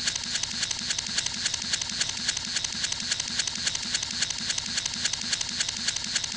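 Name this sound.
audio loop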